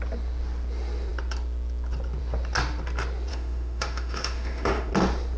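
Key presses on a Coleco Adam computer keyboard: scattered clicks, with a few louder sharp clacks about three seconds and five seconds in.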